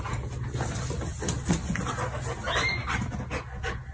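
A large fluffy dog rolling on its back on a stone-and-gravel patio: a string of soft rustles and scrapes with its breathing, and one brief high whine about three seconds in.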